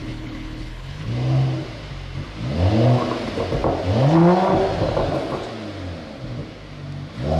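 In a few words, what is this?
car engine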